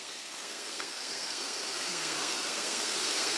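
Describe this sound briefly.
Gas canister camp stove burner hissing under an aluminium mess tin of rice.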